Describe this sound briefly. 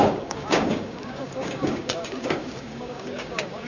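Men's voices talking and calling out on an open football pitch.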